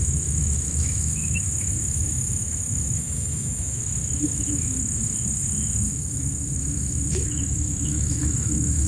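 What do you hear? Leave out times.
Steady high-pitched insect chorus over a low, even rumble.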